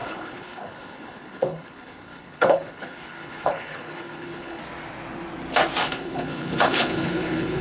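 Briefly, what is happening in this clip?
Kitchen knife chopping ginger and carrots on a wooden cutting board.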